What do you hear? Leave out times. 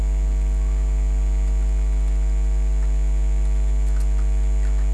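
Steady electrical mains hum with a stack of overtones.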